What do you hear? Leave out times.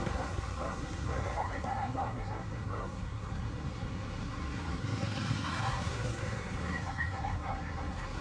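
Street traffic.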